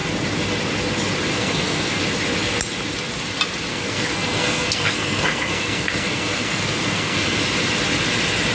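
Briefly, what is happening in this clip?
Pork ribs with corn and bell pepper sizzling in a frying pan. A spatula stirs them, scraping and now and then clicking against the pan.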